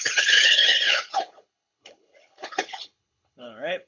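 Sony reel-to-reel tape recorder being switched by hand, giving a loud, high rushing burst about a second long. Short voice sounds follow near the end.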